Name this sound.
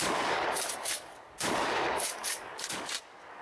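shotgun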